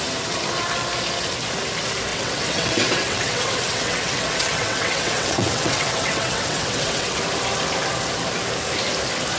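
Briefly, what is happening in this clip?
Red buffalo-wing sauce sizzling and bubbling in a wok as a wooden spatula stirs it. A few sharp clicks break through.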